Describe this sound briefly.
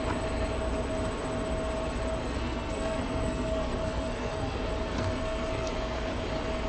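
Steady workshop background hum with a constant mid-pitched whine.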